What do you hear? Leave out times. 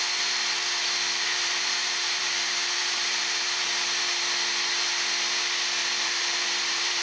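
Work Sharp Ken Onion Edition electric belt sharpener running steadily while a steel chisel is ground on its abrasive belt. The sound is a continuous grinding hiss with a thin, steady high whine from the motor.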